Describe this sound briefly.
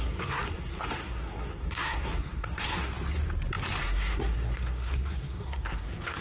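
Dry, gritty sand-cement powder being scooped and poured by hand in a plastic bucket.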